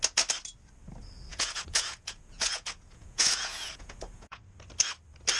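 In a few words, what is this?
impact wrench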